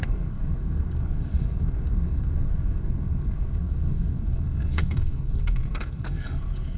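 Car interior noise while driving: a steady low rumble from the engine and tyres on the road. A few brief clicks or rattles come about four and a half to six seconds in.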